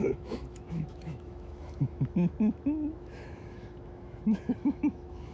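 A man's stifled snickering in short bursts, with four quick ones near the end, over a steady faint hum.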